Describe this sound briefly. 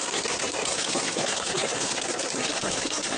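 Heavy hail drumming on a car's roof and windows, heard from inside the cabin: a dense, steady clatter of countless small hits.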